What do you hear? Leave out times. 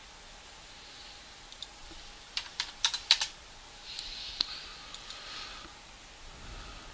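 Scattered clicks from a computer mouse and keyboard.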